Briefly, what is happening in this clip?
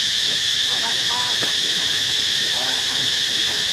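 A steady, high-pitched insect chorus that drones on without a break.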